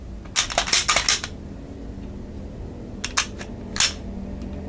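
Glock 17 pistol's slide and frame clacking and clicking as the freshly reassembled, lubricated gun is worked by hand: a quick run of about five sharp clacks about half a second in, then single sharp clicks, the last and loudest near the end.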